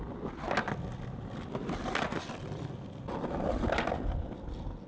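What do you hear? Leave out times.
Skateboard wheels rolling on concrete, broken by about five sharp clacks as the board and wheels strike a curb while being ridden up it.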